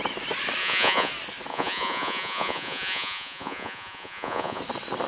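FPV racing quadcopter's brushless motors whining in flight, the pitch rising and falling with the throttle. Loudest about half a second in, then fading gradually toward the end.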